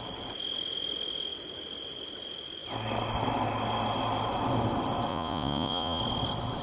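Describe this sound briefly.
Steady, quiet high chirring of an insect chorus.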